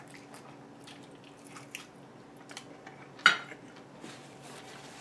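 Someone chewing a bite of smoked beef rib: faint wet mouth sounds and small clicks, with one sharper smack or click about three seconds in.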